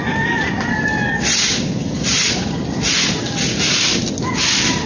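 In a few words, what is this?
broom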